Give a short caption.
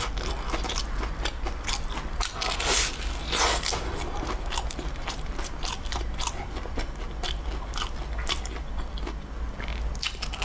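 Close-miked crunching bites and chewing of a deep-fried, breadcrumb-coated bun's crispy crust.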